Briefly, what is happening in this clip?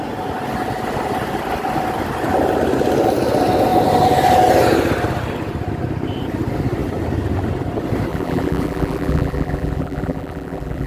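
Motorcycle engine running under way on an unpaved dirt road, heard from the rider's own bike.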